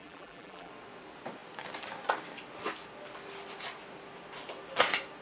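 Cardboard game cards and boards handled and set down on a table: a few scattered light clicks and taps, the loudest a quick double tap about five seconds in.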